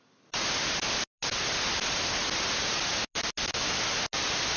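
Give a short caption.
TV static.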